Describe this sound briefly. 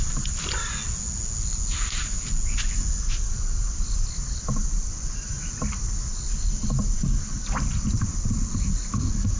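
Steady high-pitched chorus of insects, with scattered faint ticks and clicks and a few low knocks.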